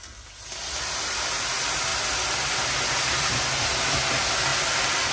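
Warm water poured into a very hot pot of toasted rice, hissing steadily as it hits the hot pot and starts boiling at once. The hiss sets in about half a second in.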